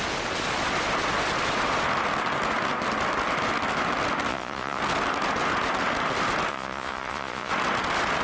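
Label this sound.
firecrackers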